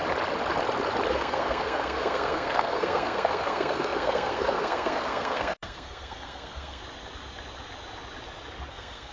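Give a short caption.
Steady rushing of a stream, with two abrupt edit cuts.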